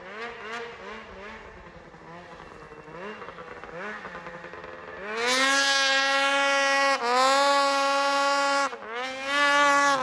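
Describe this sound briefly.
Ski-Doo 600RS race snowmobile's two-stroke twin engine, very loud.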